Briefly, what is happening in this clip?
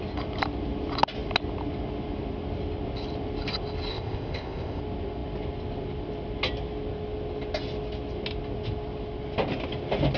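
Drag race car moving slowly, heard from inside the cockpit: a steady low rumble that slowly fades, with scattered clicks and rattles.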